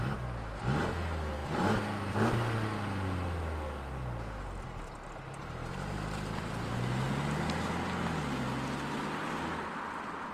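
Mercedes-Benz E200 Cabriolet's four-cylinder engine through its stock exhaust, heard from outside as the car accelerates away. The revs climb and drop back twice, over tyre noise. This is the standard factory sound, with the active sound module not adding anything.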